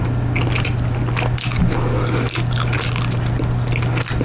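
Close-miked chewing of baked macaroni and cheese with a crisp melted-cheese crust: irregular small crunches and clicks.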